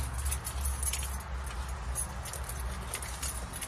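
Light metallic jingling and clicking as a lanyard with its metal clips is handled, over a steady low rumble.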